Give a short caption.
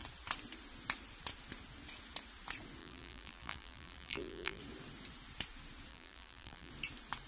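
A bar of soap being rubbed over the plastic core of a disassembled Rubik's cube to lubricate it for smoother turning: faint rubbing, with occasional sharp plastic clicks at irregular moments.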